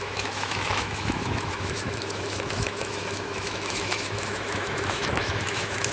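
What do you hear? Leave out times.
Pomeranian's claws scratching rapidly and repeatedly at a hard floor as it digs, a quick stream of scrapes and clicks, over a steady low hum.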